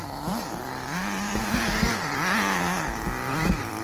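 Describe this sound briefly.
Small nitro (glow-fuel) engine of a radio-controlled buggy, revving up and dropping back over and over as it is driven on dirt.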